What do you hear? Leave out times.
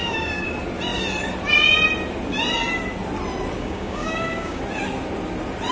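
Young cats meowing over and over, about a dozen high-pitched meows, some of them overlapping.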